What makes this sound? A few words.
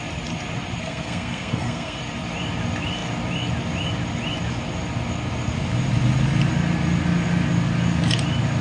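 engine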